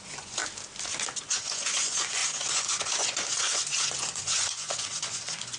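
Clear plastic binder pockets and paper crinkling and rustling in irregular handling noises as the pages of a ring-bound cash-envelope binder are turned and shuffled by hand.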